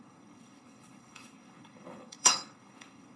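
A single sharp clink of kitchenware with a brief metallic ring about two seconds in, with a softer knock just before it.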